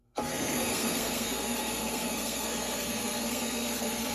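Countertop blender switched on, starting abruptly about half a second in and running steadily at full speed, blending a batch of salsa.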